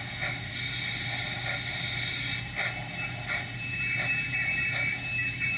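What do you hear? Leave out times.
HO-scale model steam locomotive running slowly along the track.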